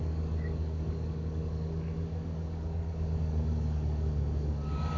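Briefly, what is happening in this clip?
Skid-steer loader's engine running steadily while it clears snow.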